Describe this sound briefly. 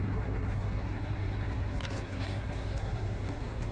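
Light dump truck's diesel engine running steadily, a low even hum, with a couple of short sharp knocks late on.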